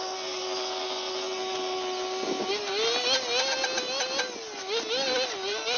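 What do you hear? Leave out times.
Two-stroke brush cutter engine running, its pitch rising and falling as throttle and cutting load change.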